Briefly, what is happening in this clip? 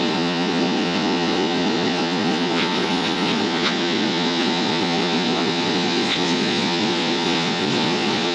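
Sweet potato fries frying in hot oil in a skillet.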